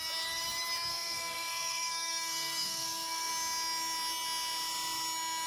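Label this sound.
oscillating multi-tool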